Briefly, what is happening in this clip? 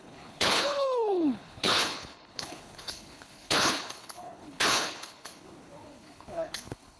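12-gauge shotguns firing about ten loud shots at uneven intervals.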